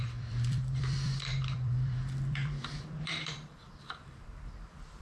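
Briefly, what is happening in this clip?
Small metal clicks and clinks of a steady rest's adjusting parts being handled and set by hand.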